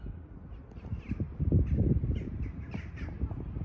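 Birds calling over a low, gusting rumble that rises and falls and is loudest about two seconds in.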